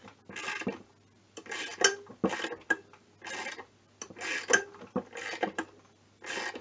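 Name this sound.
ratchet wrench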